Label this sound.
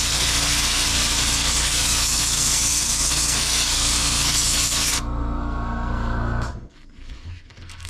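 airbrush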